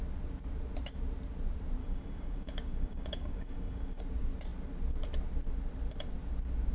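Computer mouse buttons clicking: about nine short, sharp clicks at uneven intervals, over a low steady hum.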